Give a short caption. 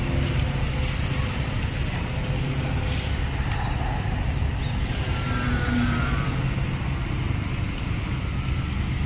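Radio-controlled model airplane's motor and propeller whining in flight, the pitch rising and falling several times as it passes back and forth. Underneath is wind rumble on the microphone.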